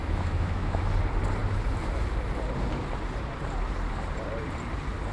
Ascolto il tuo cuore, città. I listen to your heart, city. Several chapters **SCROLL DOWN FOR ALL RECORDINGS** - It’s six o’clock with bells on Thursday in the time of COVID19 Soundwalk
"It’s six o’clock with bells on Thursday in the time of COVID19" Soundwalk
Chapter XXXVIII of Ascolto il tuo cuore, città. I listen to your heart, city
Thursday April 9th 2020. San Salvario district Turin, walking to Corso Vittorio Emanuele II and back, thirty days after emergency disposition due to the epidemic of COVID19.
Start at 5:46 p.m. end at 6:18 p.m. duration of recording 31'44''
The entire path is associated with a synchronized GPS track recorded in the (kmz, kml, gpx) files downloadable here: